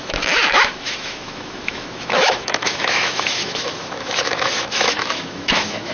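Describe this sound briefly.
Zips on soft nylon carry cases being pulled open and closed in several strokes, with fabric rustling and small handling clicks.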